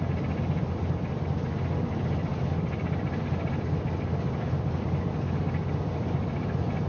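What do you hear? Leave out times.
A steady low engine drone that does not change, with a faint hiss of wind and water over it.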